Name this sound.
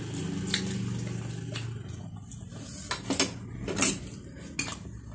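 cutlery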